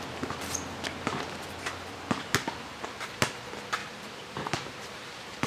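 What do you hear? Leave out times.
Basketball dribbled on an asphalt court: a string of sharp, separate bounces.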